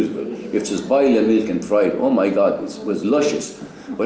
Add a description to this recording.
Stefan recalls his memories of the River Suir at Ardfinnan. Recorded as part of the Sounding Lines visual art project by Claire Halpin and Maree Hensey which intends to isolate and record unusual and everyday sounds of the River Suir in a visual way. Communities will experience a heightened awareness and reverence for the river as a unique historical, cultural and ecological natural resource. The artists will develop an interactive sound map of the River which will become a living document, bringing the visitor to unexpected yet familiar places.